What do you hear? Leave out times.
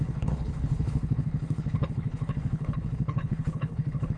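Honda Grom's 125 cc single-cylinder four-stroke engine idling steadily with an even, rapid putter while stopped in traffic.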